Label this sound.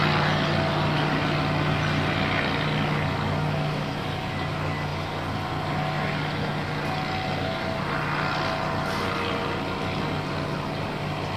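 paramotor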